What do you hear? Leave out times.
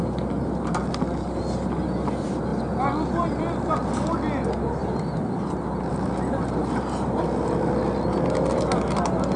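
Indistinct, distant voices of players calling to each other across an open sports field, over a steady low hum.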